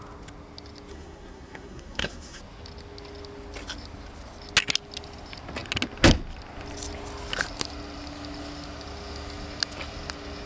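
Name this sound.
car door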